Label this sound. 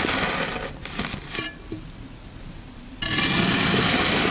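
sand cutting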